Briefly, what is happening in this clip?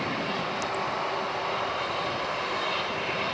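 Boeing 747-400 freighter's four turbofan engines running at low thrust while it taxis: a steady jet rumble with a constant whining tone.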